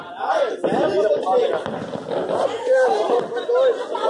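Several people's voices, talking and calling out over one another, with a single sharp click a little under two seconds in.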